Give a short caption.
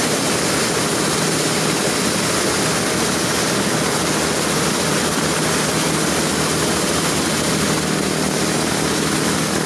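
BK 117 helicopter's twin turboshaft engines and turning main rotor running steadily on the ground before lift-off: a steady rush of turbine and rotor noise.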